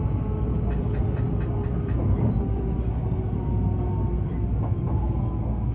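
Electric limited express train, heard from inside near the front, running slowly into a station under braking. It makes a steady low rumble, with a faint motor whine slowly falling in pitch and light clicks from the wheels over the track.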